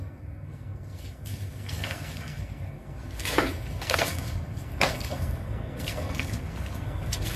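Footsteps crunching on dry leaves and debris, a handful of irregular crunches from about one and a half seconds in, over a low steady rumble.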